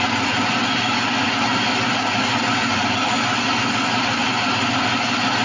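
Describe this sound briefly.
Gravity-feed paint spray gun laying the colour coat onto a car bumper: a steady hiss of compressed air.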